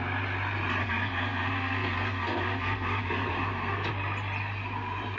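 Hyundai mini excavator's diesel engine running steadily while it digs, with two sharp knocks, about halfway through and again near the end.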